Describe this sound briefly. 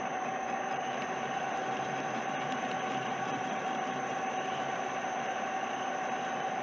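Metal lathe running with a boring bar taking a 0.020-inch cut inside a pulley bore under power feed.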